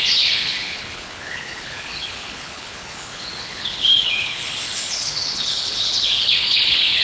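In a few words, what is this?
songbird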